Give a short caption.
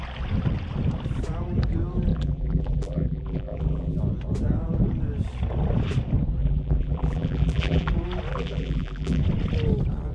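Steady wind noise on the microphone of an open bass boat on a lake, with scattered sharp clicks and knocks.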